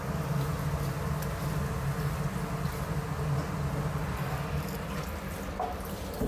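Sweet and sour sauce sizzling in a wok as pieces of fried battered fish are tipped in and stirred with a wooden spatula, over a steady low hum.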